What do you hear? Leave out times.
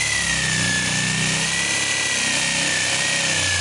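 Corded jigsaw running steadily as it rips lengthwise along a board, its motor whine wavering slightly in pitch as the blade meets the wood's resistance.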